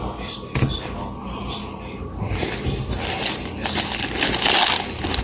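Crinkling of a 1990-91 Pro Set hockey card pack's foil-lined wrapper as it is picked up and handled, faint at first and growing into louder rustles near the end.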